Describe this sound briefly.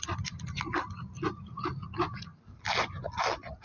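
Eating sounds: a man chewing crisp lettuce leaves with sauced balut, a run of wet crunches and mouth clicks.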